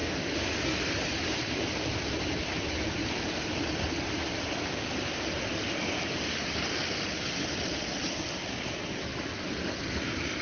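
Floodwater of a swollen creek rushing steadily.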